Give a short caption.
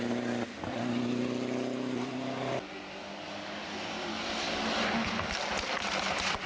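Lancia Delta Integrale rally car's turbocharged four-cylinder engine at full throttle on a hillclimb.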